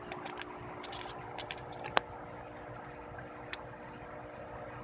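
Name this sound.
room hum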